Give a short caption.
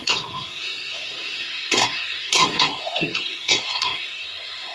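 Metal spatula knocking and scraping against a kadai while chicken and onion masala is stirred.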